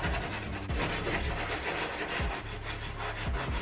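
Wooden-backed bristle brush scrubbing a wet, foamy leather sneaker (an Air Jordan 4) with quick, even back-and-forth strokes.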